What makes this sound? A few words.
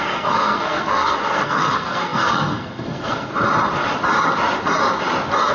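horse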